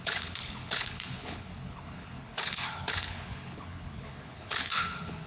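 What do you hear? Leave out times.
GHK M4 gas-blowback airsoft rifle with a GBL short bolt firing about a dozen semi-automatic shots, singly and in quick pairs and triples, with short pauses between groups.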